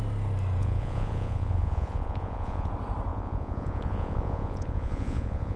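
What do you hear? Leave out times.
2018 Suzuki GSX250R's parallel-twin engine pulling away and accelerating, its pitch climbing and dropping back at each gear change.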